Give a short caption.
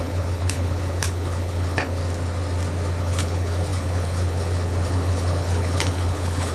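Steady low hum of a rolled-ice-cream cold-plate machine, with irregular light ticks and scrapes of metal spatulas on the frozen steel pan as the Oreo ice cream is spread flat and scored.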